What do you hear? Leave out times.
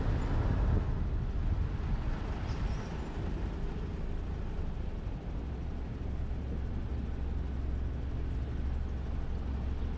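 Steady low rumble of a car driving through city traffic.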